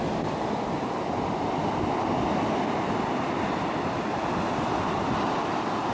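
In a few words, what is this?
ocean waves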